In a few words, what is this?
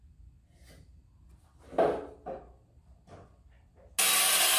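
circular saw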